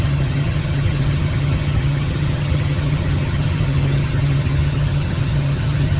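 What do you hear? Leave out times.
A light single-engine airplane's piston engine and propeller running steadily in flight, heard inside the cabin as a loud, even drone with a strong low hum.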